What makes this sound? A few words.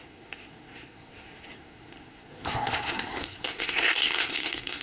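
foil wrapper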